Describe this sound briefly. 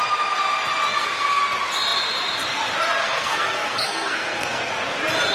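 Basketball game in a large gym: a ball bouncing on the hardwood court amid players' footwork, over steady crowd chatter and shouts that echo in the hall.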